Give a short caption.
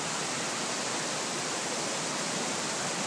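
Steady rushing hiss of a plaza fountain's water jets spraying and splashing onto wet paving.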